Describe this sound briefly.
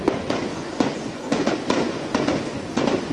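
Aerial fireworks: a rapid, continuous series of bangs and crackles from bursting shells.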